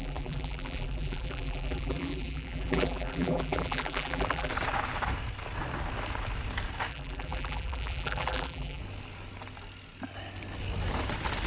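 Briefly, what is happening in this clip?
Mountain bike riding down a dirt trail: steady wind noise on the microphone and tyre rumble, with scattered clunks and rattles as the bike goes over rough ground.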